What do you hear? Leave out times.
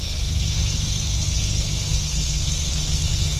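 Wind rumbling steadily on the camera's microphone.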